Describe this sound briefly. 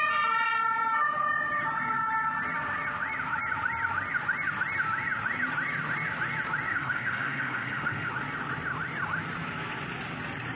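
Emergency vehicle sirens.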